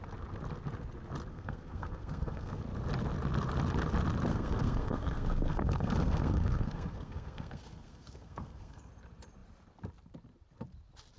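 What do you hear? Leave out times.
Scooter riding over a gravel forest track: engine, tyres crunching on loose gravel and wind rushing on the microphone.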